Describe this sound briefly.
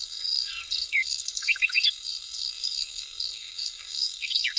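Songbirds chirping with short, quick calls, over a shrill insect trill that pulses evenly and high.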